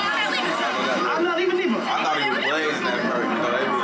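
Speech only: several voices talking over one another.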